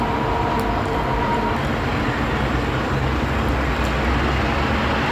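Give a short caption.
Steady traffic noise.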